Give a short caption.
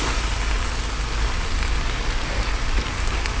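Spinach stew sizzling and bubbling in an enamelled cast-iron braiser while a wooden spoon stirs through it.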